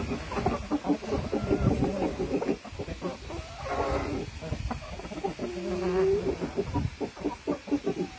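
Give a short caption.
Black mottled Cochin chickens clucking continuously in short, repeated calls.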